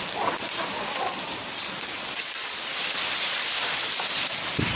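Burning straw crackling and popping, then from about three seconds in a louder, steady rustling hiss as dry straw is handled.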